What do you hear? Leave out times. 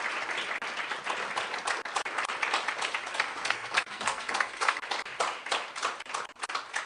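Audience applauding.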